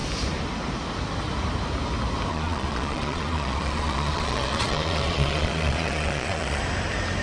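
Road traffic: cars and heavier vehicles going by with a steady low rumble that swells a little midway.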